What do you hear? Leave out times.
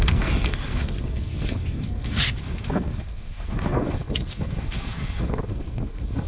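Strong wind buffeting the microphone in a low, steady rumble over choppy open water.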